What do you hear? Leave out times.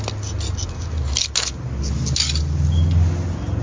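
Hands picking a small offset and dry leaves off an Echeveria cupido rosette: a scatter of crisp clicks and rustles.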